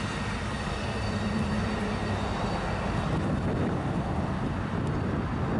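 Amtrak Superliner passenger train's wheels rumbling over the rails as the last car passes and the train moves away, the upper hiss fading in the second half.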